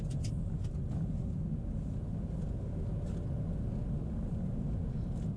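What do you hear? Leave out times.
Car driving on an open road, heard from inside the cabin.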